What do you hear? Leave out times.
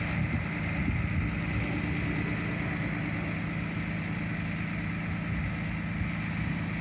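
Steady low engine hum from the diesel locomotive of the departing Metra train, far down the line, with a faint high whine above it.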